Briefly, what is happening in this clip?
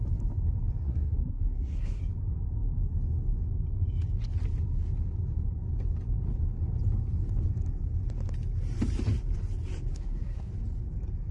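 Steady low rumble of a car's engine and tyres on the road, heard from inside the cabin, with a few brief knocks from bumps in the road.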